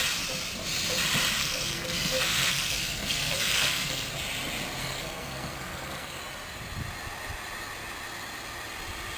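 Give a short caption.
Small steam tank locomotive working slowly.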